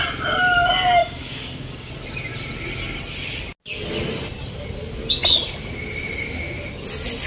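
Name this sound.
rooster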